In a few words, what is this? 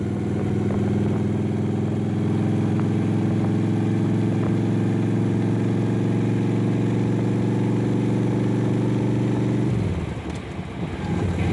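vehicle engine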